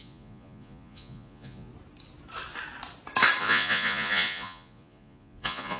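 Kitchen handling noise: a few light clicks, then a loud clattering, rattling stretch of about two seconds from around the middle, and a short burst of clatter near the end, like pots, dishes and utensils being handled.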